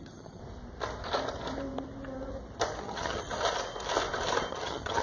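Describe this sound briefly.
A rapid clicking and clattering rattle from a hard plastic baby toy being handled.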